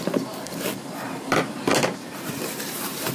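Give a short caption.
Cardboard shipping box being handled and worked open by hand: scattered rustles, scrapes and small clicks.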